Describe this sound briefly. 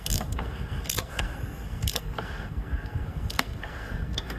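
Torque wrench ratcheting as it tightens handlebar clamp bolts to 16 foot-pounds: repeated sharp ratchet clicks in short runs with the wrench's swings.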